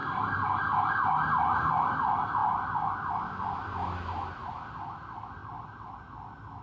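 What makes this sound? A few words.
siren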